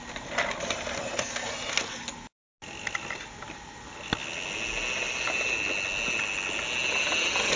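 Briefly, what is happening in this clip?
Plastic toy vehicles rattling and clicking as they roll over plastic track pieces, in several short bursts. In the last part a steady whirring with a high whine grows louder.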